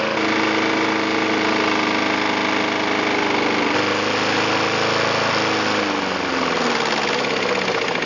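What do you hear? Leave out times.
Small single-cylinder lawn mower engine, ruined by sand drawn in through its air intake, running with heavy blow-by pouring out of its crankcase vent.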